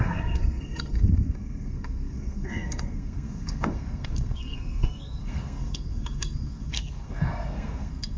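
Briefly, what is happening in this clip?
Outdoor ambience: a steady low rumble.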